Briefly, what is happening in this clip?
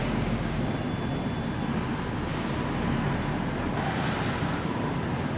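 Factory-floor machinery noise: a steady mechanical rumble and hum.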